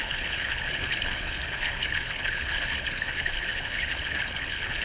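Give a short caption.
Steady rushing, bubbling water, with faint scattered ticks and pops through it.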